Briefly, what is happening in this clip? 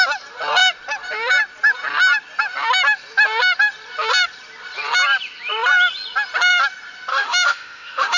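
A flock of geese honking.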